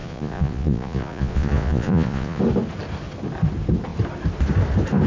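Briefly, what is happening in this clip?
A small dog and its handler moving about on a carpeted floor.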